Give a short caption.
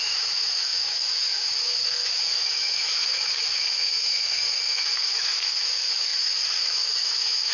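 Steady, high-pitched forest insect chorus, a continuous drone in several layers.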